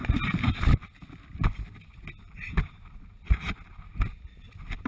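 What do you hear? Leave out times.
Knocks, scrapes and rustling from a body-worn camera as its wearer runs up a dirt trail and crawls along the ground. The noise comes in irregular thumps.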